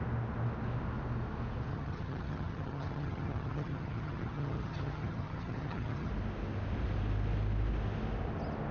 AEROProp low flying airplane 02 tk SASSMKH8020
A small aircraft flies over my apartment in the night.
Microphones: Sennheiser MKH 8020 in SASS
Recorder: Zaxcom Maaxx
airplane, fly-by, urban